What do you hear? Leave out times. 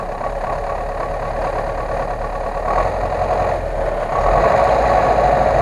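GAZ-66 truck's engine running steadily under load as it is pulled by a tow cable out of deep mud.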